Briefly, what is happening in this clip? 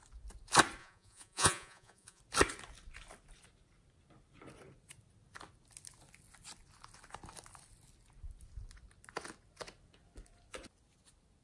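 Thin plastic clay tubs being handled and opened.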